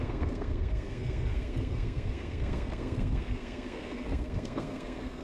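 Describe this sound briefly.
Mountain bike rolling down a dirt trail: tyre rumble on the ground, knocks and rattles from the bike, and wind rushing over the helmet-camera microphone.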